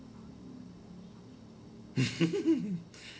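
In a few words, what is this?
laugh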